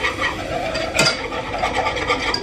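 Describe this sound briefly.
Wire whisk stirring and scraping around a metal saucepan, whisking broth into a flour-and-oil roux for enchilada sauce. Steady scratchy scraping.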